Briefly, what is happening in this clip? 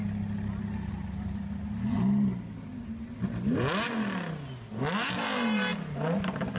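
Lamborghini Huracán Spyder's V10 idling steadily.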